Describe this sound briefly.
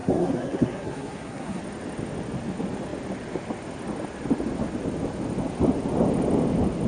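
Thunder rumbling and rolling in several swells.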